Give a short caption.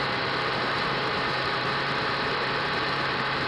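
Motorcycle engine running at a steady cruise, with wind and road noise, heard from the handlebar dash behind the fairing.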